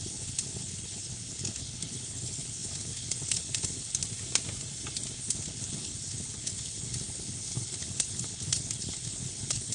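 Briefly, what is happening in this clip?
Damp firewood burning in a fireplace: the wood hisses steadily, with frequent sharp crackles and a low rumble underneath.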